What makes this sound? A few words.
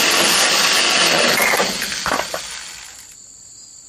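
cordless drill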